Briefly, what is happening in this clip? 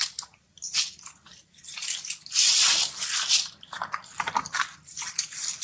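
Dry fallen leaves rustling and crunching in irregular bursts as macaques move over them.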